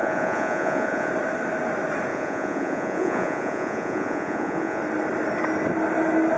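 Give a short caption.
Diesel locomotive at close range.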